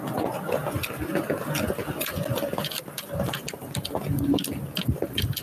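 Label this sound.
bird pecking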